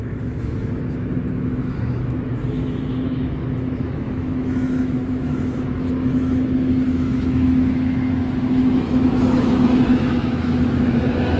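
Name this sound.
engine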